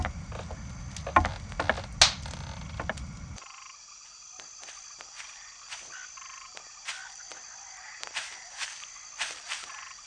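A low rumble with cloth rustling and knocks, which cuts off about three and a half seconds in. Then a quiet outdoor stretch of faint, scattered footsteps on fallen leaves over a thin, steady high hiss.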